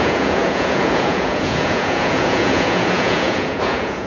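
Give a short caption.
CNC sheet-steel cutting machine running, a loud steady hiss with short swells and dips.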